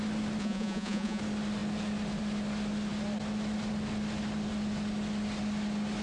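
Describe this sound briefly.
Jet ski engine running steadily under way, with water rush and wind noise.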